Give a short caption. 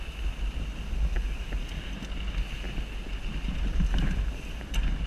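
Wind rumbling on a helmet-mounted GoPro while riding a mountain bike.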